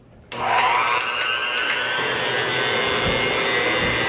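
Electric hand mixer switched on under half a second in, its motor whine rising as it spins up and then running steadily while the beaters cream butter and brown sugar; it cuts off at the very end.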